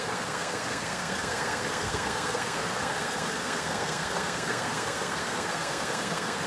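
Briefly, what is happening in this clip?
Forest brook rushing steadily.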